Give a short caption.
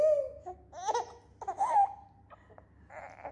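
Four-month-old baby laughing and squealing in short bursts.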